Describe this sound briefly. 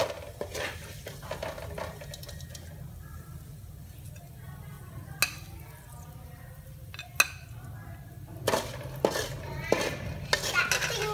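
Metal spatula scraping and knocking against a wok while fried lemongrass chicken is scooped out onto a plate: irregular clinks and scrapes, a few at a time with pauses between.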